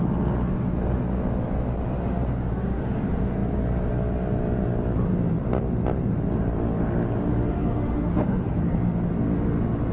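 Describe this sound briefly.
Small motorcycle engine running steadily while riding at speed, its pitch shifting slightly with the throttle, over a heavy rush of wind and road noise on the camera's microphone.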